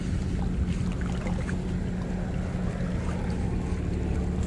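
Steady low engine hum with an even, unchanging pitch.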